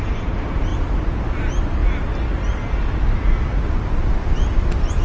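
Small birds chirping in short, high, upward-flicking notes scattered through, over a steady low rumble that grows louder near the end.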